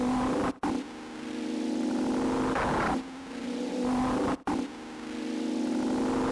Soundscapes > Other
Tense anxious loop.
anxious, background-sound